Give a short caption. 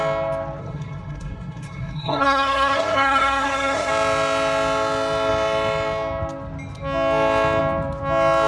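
Diesel freight locomotive's air horn sounding the grade-crossing signal: two long blasts, one short and one long. After the horn stops, the train's engines rumble closer with a rapid clicking as it reaches the crossing.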